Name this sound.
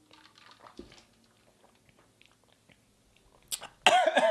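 man crying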